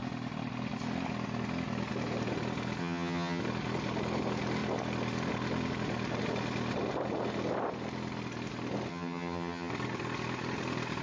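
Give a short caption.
Yamaha R1's inline-four engine running steadily at low revs.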